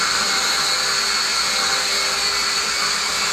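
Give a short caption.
Cuisinart Smart Stick hand blender running steadily with its chopper bowl attached, whirring as it chops chunks of mango into a purée.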